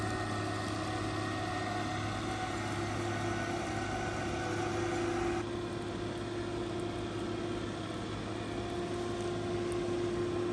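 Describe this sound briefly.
A Fiatagri 3350 combine harvester and a tractor running steadily.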